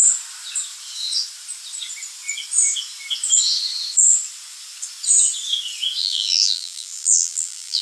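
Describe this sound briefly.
Small songbirds chirping and twittering: a near-continuous run of short, high calls, some in quick strings.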